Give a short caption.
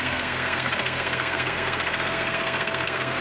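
Tractor engine running steadily under load, driving a Maschio BC 160 flail mulcher, with a regular low throb.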